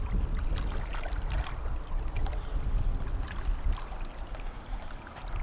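Wind buffeting the GoPro's microphone: a loud, gusty low rumble, with scattered faint clicks above it.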